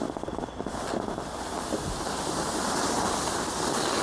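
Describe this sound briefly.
Rushing, scraping noise of skiing downhill: skis sliding on hard snow, with wind on the camcorder microphone.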